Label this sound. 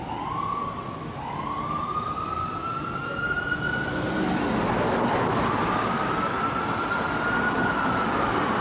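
siren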